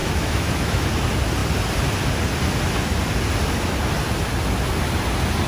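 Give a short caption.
Huka Falls on the Waikato River: a steady, unbroken rush of high-volume whitewater pouring through the narrow rock chute and over the falls.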